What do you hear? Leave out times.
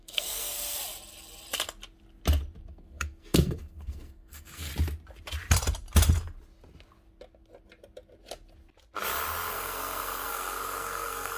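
Makita JR3070 reciprocating saw test-run after its lead and plug were replaced, showing it now works. Small clicks and knocks come first.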